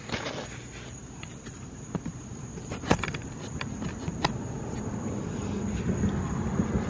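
Night ambience: a steady high insect drone with scattered sharp clicks and taps close to the microphone. A low rumble of distant road traffic builds over the second half.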